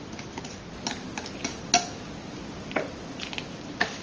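Light, scattered clicks and taps of chopsticks and dishes in the kitchen, one clink about two seconds in ringing briefly, and a knock near the end.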